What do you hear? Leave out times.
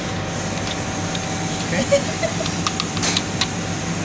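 Steady room hum of lab equipment and ventilation.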